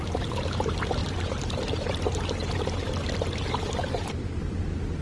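Small creek trickling and bubbling over rocks. About three and a half seconds in, the water sound drops and turns duller.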